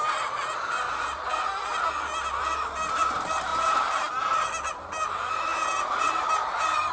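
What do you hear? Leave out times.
A flock of hens clucking and calling, many voices overlapping at a steady level.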